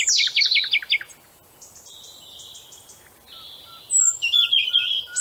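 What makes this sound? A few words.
bird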